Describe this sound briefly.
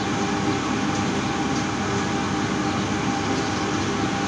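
A steady, unchanging hum made of several held tones, like a machine drone, with no rhythm or breaks.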